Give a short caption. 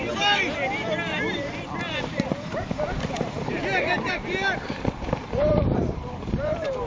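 Several men shouting and calling over one another during a flag football play.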